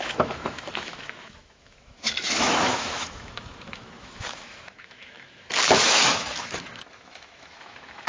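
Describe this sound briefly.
A car tyre rolling over and crushing objects: fruit, hard candies and modelling clay.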